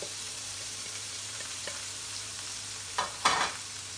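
Diced onion and bell peppers sizzling in a hot frying pan, with light taps of a utensil stirring them. A louder burst of utensil noise comes just after three seconds in, then the sound cuts off suddenly.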